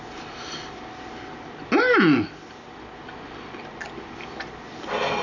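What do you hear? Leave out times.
A man eating a taco with his mouth closed.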